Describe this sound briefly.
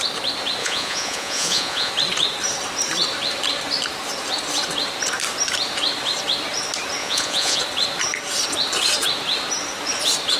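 Wild birds calling in quick runs of short, high chirps, repeated again and again. Scattered sharp clicks from close chewing cut through.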